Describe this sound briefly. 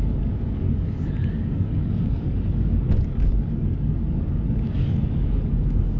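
Steady low rumble of a Mercedes-Benz car driving at city speed, road and engine noise heard from inside the cabin, with a few faint clicks.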